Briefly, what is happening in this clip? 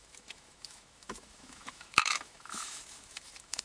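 Irregular sharp clicks, taps and light rattles of plastic centre-console trim and a screwdriver being handled as the storage pocket of a 2003–2007 Honda Accord is unscrewed and worked loose.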